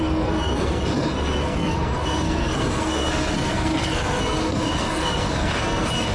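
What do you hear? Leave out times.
Shoe-factory machinery and assembly-line conveyors running: a steady mechanical hum with continual clattering and ticking.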